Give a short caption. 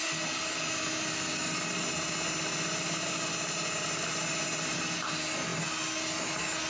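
Seven-speed electric hand mixer running steadily, its beaters whipping an egg-and-sugar cake batter, with a constant motor hum.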